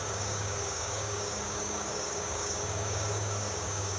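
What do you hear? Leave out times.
Steady, high-pitched summer insect chorus that goes on without a break, with a faint low hum coming and going underneath.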